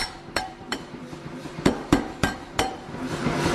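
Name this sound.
power hammer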